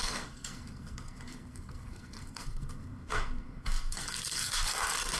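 Foil hockey card pack wrappers crinkling as they are torn open and crumpled by hand, in bursts at the start and over the last two seconds, with one sharp crackle a little past halfway.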